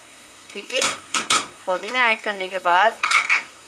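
Silicone spatula stirring minced-meat curry in an aluminium pot, knocking sharply against the pot a few times about a second in.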